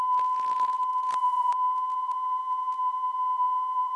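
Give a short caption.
Steady line-up reference tone recorded with colour bars at the head of a videotape: one unwavering high beep held throughout.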